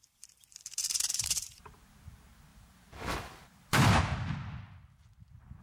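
A fuse hisses briefly, then a tape-wrapped "Kinder Surprise" firecracker goes off with a single sharp bang about three and a half seconds in, dying away over about a second.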